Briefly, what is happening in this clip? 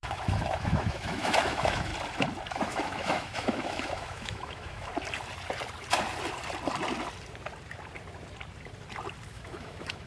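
Shallow stream water splashing and sloshing as bamboo cone fish traps are pressed into it and hands grope about inside them.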